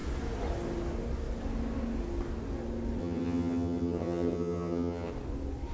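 A distant engine humming over a steady low rumble, swelling towards the middle and fading again, like a vehicle passing.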